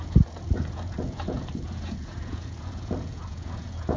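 A Haflinger horse making small sounds in her stall: a few short, low knocks in the first second, then faint scattered sounds over a low steady hum.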